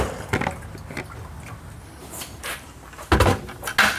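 A Kärcher electric pressure washer's steady motor hum cuts off just after the start. Then come scattered small clicks and knocks, the loudest a short cluster about three and a half seconds in and another about four seconds in.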